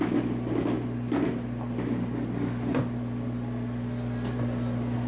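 A few light knocks and clicks of small objects being handled and set down, the sharpest about a second in, over a steady low electrical hum.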